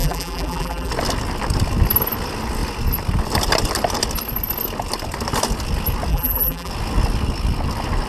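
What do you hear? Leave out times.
Mountain bike descending a dirt singletrack: a continuous rumble of tyres on dirt and wind, with frequent sharp clacks and rattles of the bike over bumps.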